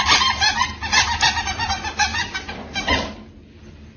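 A rapid run of sharp, high squeaks in quick bursts lasting about three seconds, then stopping abruptly.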